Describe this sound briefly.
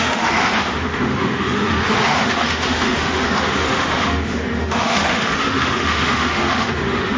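A hand float scraping across wet concrete in repeated back-and-forth strokes as the slab surface is smoothed, each stroke a short scratchy swish. A steady engine-like drone runs underneath.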